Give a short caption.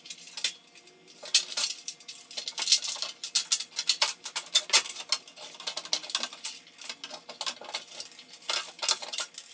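Thin sheet-metal wiring cover of a fluorescent light fixture being pushed and worked into place against the fixture channel. It makes a long, irregular run of light scraping, clicking and rattling.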